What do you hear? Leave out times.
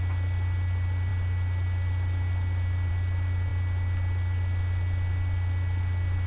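Steady low electrical mains hum, with a fainter high steady tone above it.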